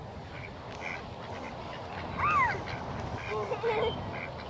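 Ducks quacking: a few short calls, the loudest about two and a half seconds in.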